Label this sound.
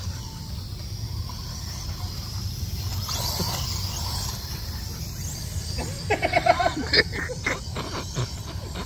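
dog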